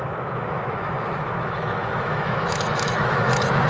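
A train approaching, its running noise growing steadily louder. Four short high-pitched squeaks come near the end.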